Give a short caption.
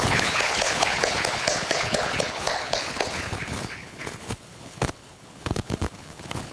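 Audience applauding.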